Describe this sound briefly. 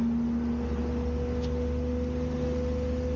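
Front-load garbage truck's engine running steadily with a low rumble.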